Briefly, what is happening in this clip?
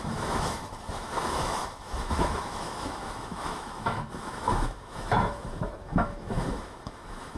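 Clear plastic wrapping crinkling and a cardboard box rustling as a packed air compressor is pulled out.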